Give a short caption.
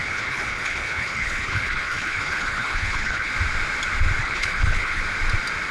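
Steady rushing of a waterfall and mountain stream.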